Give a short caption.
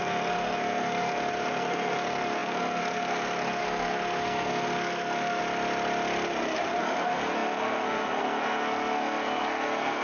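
Homemade firewood processor running: a steady engine and hydraulic pump whine, with wood cracking and splintering as the hydraulic ram forces log sections through the splitting wedge.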